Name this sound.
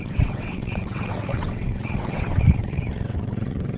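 fishing reel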